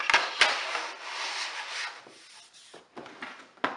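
Plastic LEGO Duplo baseplates sliding and scraping across a tabletop, with a couple of sharp knocks in the first second. The scraping dies down about two seconds in, and a loud knock comes near the end.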